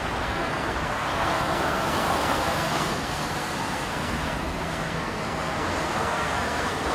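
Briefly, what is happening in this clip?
A four-engine Boeing 747-400 freighter's jet engines at takeoff power through the takeoff roll and climb-out.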